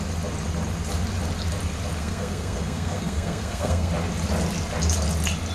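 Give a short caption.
Moong dal fritters deep-frying in hot oil in a steel kadai: a steady sizzle over a low hum.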